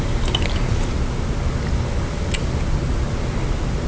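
Steady low room rumble with quiet handling sounds as a trumpet is lifted into playing position, and a single short click about two and a half seconds in.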